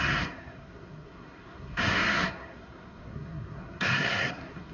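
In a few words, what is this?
level crossing buzzer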